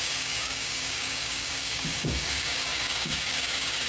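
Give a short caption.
Diced chicken breast sizzling in hot olive oil in a frying pan as pieces are dropped in and turned with tongs.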